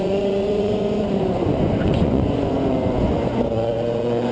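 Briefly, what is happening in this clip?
Rotax Max 125cc two-stroke kart engine at racing speed, its pitch climbing along each straight and dropping sharply under braking for the corners, several times over.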